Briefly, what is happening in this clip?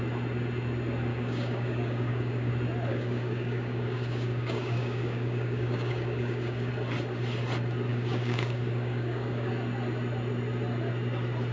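Steady low electric hum of an industrial overlock sewing machine's motor running idle, not stitching, with brief rustles and clicks of fabric being handled a few times.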